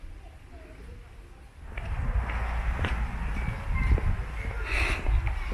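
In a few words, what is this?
microphone noise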